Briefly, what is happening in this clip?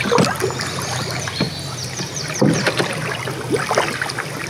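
Canoe paddling.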